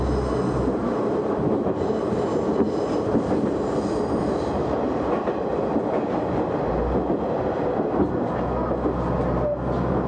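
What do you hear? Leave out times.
KiHa 100 diesel railcar running on the line, heard from the driver's cab: engine drone and the clickety-clack of wheels over the rail joints.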